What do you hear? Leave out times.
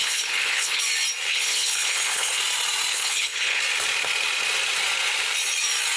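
Bosch handheld circular saw mounted upside down under a homemade steel saw bench, running and cutting into a thick, very hard log that is turned against the blade. The steady, loud cutting noise drops briefly a few times.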